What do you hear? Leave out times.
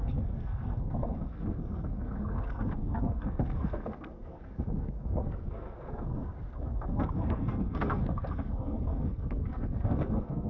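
Wind buffeting the microphone over the wash of water along a one-person outrigger canoe being paddled, with short splashes from the paddle strokes.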